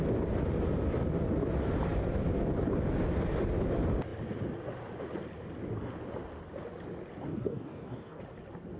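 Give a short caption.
Wind buffeting the microphone over water rushing past a moving boat.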